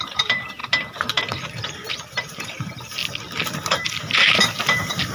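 Loaded bullock cart rolling on a dirt track, rattling with many irregular clicks, knocks and clinks from the cart and harness. A brief rustle comes about four and a half seconds in.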